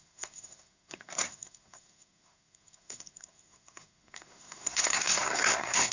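Plastic packaging being handled and crinkled: a few faint scattered clicks and rustles at first, then denser, louder crinkling and crackling from about five seconds in.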